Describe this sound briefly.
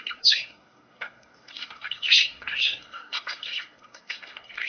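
Caged budgerigars chattering, a run of short, high chirps and squawks that come in clusters with brief pauses between them.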